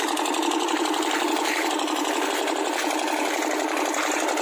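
A small motor running steadily with a fast, even buzzing rattle, and a single sharp click about three seconds in.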